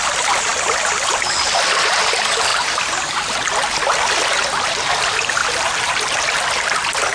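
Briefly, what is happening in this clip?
Running water from a stream, babbling steadily with fine splashing and trickling.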